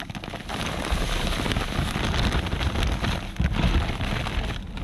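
Plastic bag of panko breadcrumbs crinkling and rustling as the dry crumbs are shaken and poured out into a plastic tub: a dense, steady crackle with a low rumble under it.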